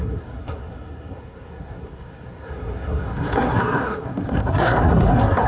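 Engines straining as a Dodge Caravan minivan pushes a Suzuki, stuck high-centred on a dirt hump, off in reverse, heard from inside the van. A low rumble swells from about halfway in as the wheels spin on the dirt, with a sharp knock near the end.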